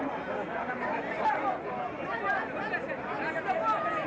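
A packed crowd of people all talking and calling out at once, many voices overlapping into a steady chatter.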